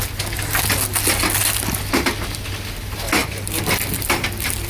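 Loose plastic film crinkling and rustling on a wooden picture frame as it is handled and lifted out of a cardboard box with bubble wrap, with a couple of light knocks about two and three seconds in.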